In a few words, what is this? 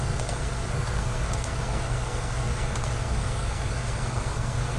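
computer mouse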